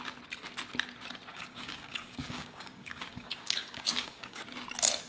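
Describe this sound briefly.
Two people eating: a run of short, crisp crunches from potato chips being bitten, with chewing of fried bologna sandwiches.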